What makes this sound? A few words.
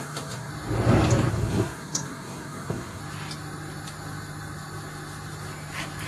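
kitchen knocks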